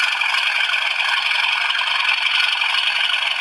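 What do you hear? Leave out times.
Sound-fitted model Class 37 diesel locomotive playing its diesel engine sound through a small onboard speaker, running steadily with no real bass as the model moves slowly along the track.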